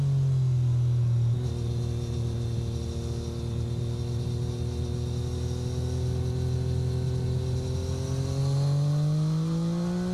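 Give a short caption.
Triumph Street Triple 765R's inline three-cylinder engine through an SC Project SC1-R titanium exhaust, heard onboard with no wind noise. The note eases down, holds steady.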